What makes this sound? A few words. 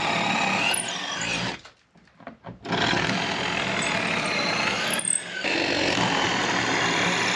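power tool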